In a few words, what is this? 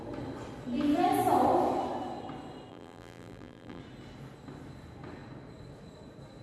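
chalk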